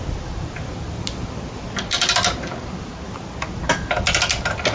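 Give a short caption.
Socket ratchet clicking as it is worked on a cylinder-head stud in an aluminium engine block: a few single clicks.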